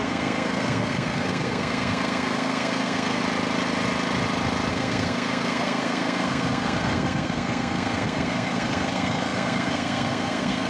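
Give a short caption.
A small engine running at a steady hum.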